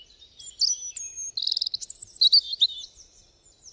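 Birds chirping and singing: short whistled notes, quick pitch glides and a rapid trill, busiest and loudest in the middle and fading out near the end.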